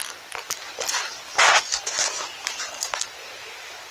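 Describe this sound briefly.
Small plastic toy figures knocked and scraped against each other and a plastic playset by hand: scattered clicks, taps and short rustling scrapes.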